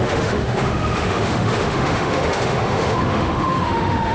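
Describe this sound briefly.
Mine-train roller coaster running along its track, a steady loud rumble and rush of wind.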